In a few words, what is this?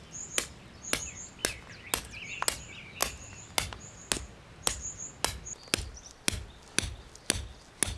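hammer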